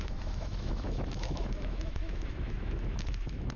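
Wind rushing over a moving camera's microphone, with a rumble and scattered crackles from snowboards scraping and chattering over firm halfpipe snow.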